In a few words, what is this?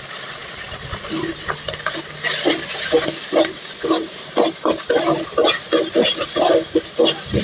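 stir-frying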